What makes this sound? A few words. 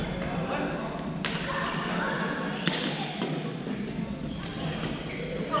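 badminton racket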